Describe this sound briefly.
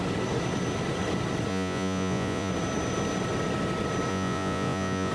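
Helicopter in flight heard from inside the cabin: engine and rotor running steadily and loud, with a few constant high whines above the dense rumble.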